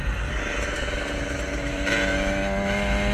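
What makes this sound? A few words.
dirt bike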